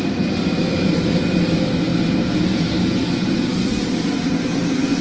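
Diedrich drum coffee roaster running: a steady, low mechanical whir of its motor and fan, with the beans in its cooling tray.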